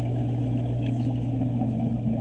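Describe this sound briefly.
Underwater wet stick welding: the arc gives a loud, steady low buzz with a rough crackle over it, holding unchanged throughout.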